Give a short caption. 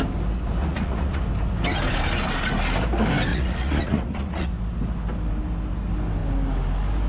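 Komatsu PC210LC-8 hydraulic excavator's six-cylinder turbo diesel running steadily under load as the boom, arm and bucket are worked.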